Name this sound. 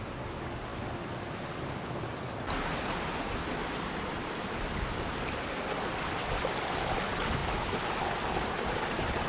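stream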